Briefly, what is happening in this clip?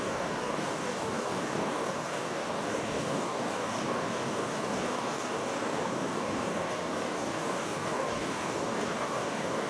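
Steady rushing of river water, an even noise that does not change.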